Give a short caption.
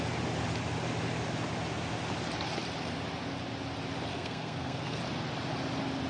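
Fast river water rushing and churning in the outflow below a dam, a steady even rush, with a low steady hum underneath.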